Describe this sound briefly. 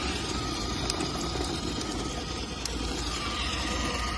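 Battery-powered children's ride-on toy car running steadily: its small electric motor whirs as its plastic wheels rumble over paving stones.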